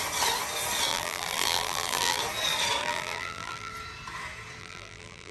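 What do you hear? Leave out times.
Tilswall M1 cordless spin scrubber running, its rotating brush head scrubbing wet ceramic tile in repeated back-and-forth strokes over a thin motor whine.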